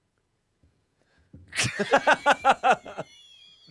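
A person laughing out loud: a quick run of 'ha' pulses, about six a second, starting about one and a half seconds in and trailing off near the end.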